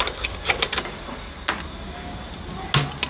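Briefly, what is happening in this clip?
Irregular sharp clicks and knocks of a wooden aviary door with metal hasps being handled as spinach leaves are pushed inside.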